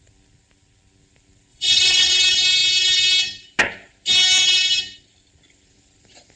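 An electric buzzer sounds twice, a long buzz of about a second and a half, then a shorter one of about a second, with a sharp click between them: the signal from the hidden entrance that a visitor has arrived.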